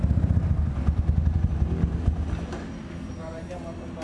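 Supermoto motorcycle engine idling with a steady low pulsing, a little quieter after about three seconds.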